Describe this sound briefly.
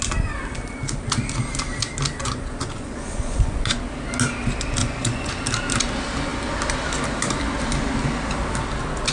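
Irregular small clicks and taps of a screwdriver working the screws out of a laptop motherboard's heat-pipe cooler, with loose screws and tools tapping on the board.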